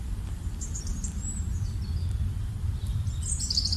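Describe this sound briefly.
Small birds chirping and calling, short high-pitched notes and quick whistled phrases scattered throughout, with several louder flurries, over a steady low background rumble.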